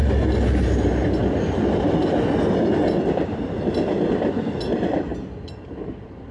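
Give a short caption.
Level-crossing warning bell dinging in a quick, even rhythm while a Mugunghwa-ho passenger train's diesel locomotive drones closer and louder.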